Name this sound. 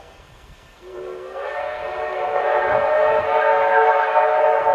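train whistle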